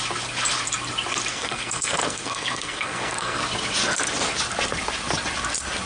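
A German Shepherd and a Chihuahua puppy wrestling on a fabric loveseat: scattered soft scuffles and rustles of paws and bodies on the cushions, with a sharp click near the end.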